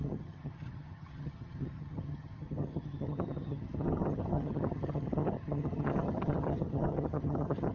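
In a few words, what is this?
wind noise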